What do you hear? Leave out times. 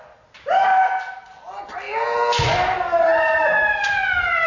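Kendo kiai.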